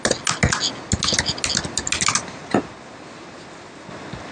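Typing on a computer keyboard: a quick, irregular run of key clicks that stops about two and a half seconds in.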